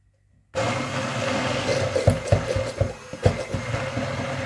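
Immersion (stick) blender switching on about a second in and running as it purées peas in their cooking water in a plastic beaker, with several sharp knocks in the middle.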